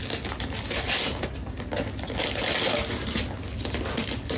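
Gift wrapping paper crinkling and tearing in irregular rustles as a present is unwrapped, loudest about three seconds in.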